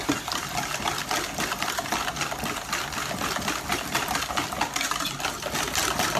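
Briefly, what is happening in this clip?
Wire whisk beating egg, sugar and oil batter in a stainless steel bowl.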